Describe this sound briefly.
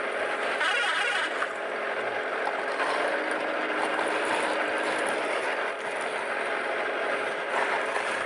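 Plastic toy dump truck rolling over the ground, its wheels and gears giving a steady mechanical rattle with a few louder surges.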